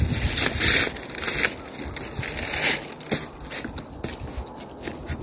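Footsteps crunching irregularly over dry leaves, dry grass and crusted snow among loose rocks, loudest in the first second or two.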